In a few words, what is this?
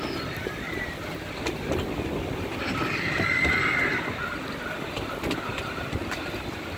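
train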